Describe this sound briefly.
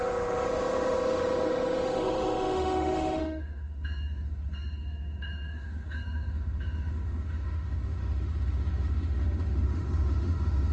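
Locomotive air horn sounding a chord in three blasts: a long one, a short one.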